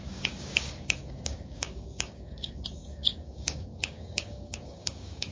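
A string of short, sharp clicks, about three a second at a fairly even pace.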